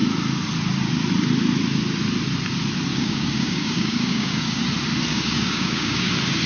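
Steady low rumble with a fainter hiss above it, even throughout with no distinct events.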